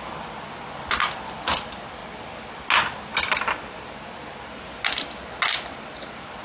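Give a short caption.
Small metal hand tools and plastic and metal RC car parts clicking and clinking as they are handled, set down and dropped into a plastic parts box. The sharp clicks come in four short clusters.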